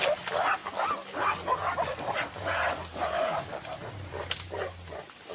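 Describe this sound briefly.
Mountain gorillas vocalizing: a string of short, rough calls over low, drawn-out rumbles.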